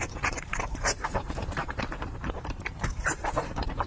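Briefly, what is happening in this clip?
Close-miked eating of fatty braised pork belly: wet chewing and lip-smacking in a rapid, irregular run of sticky smacks.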